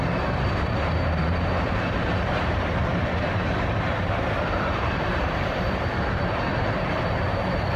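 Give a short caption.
A freight train of crude oil tank cars rolling past: steel wheels on rail making a steady, unbroken rolling noise.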